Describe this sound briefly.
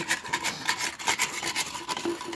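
A dog licking out small plastic tubs, with quick wet licks as the tubs knock and scrape across wooden floorboards.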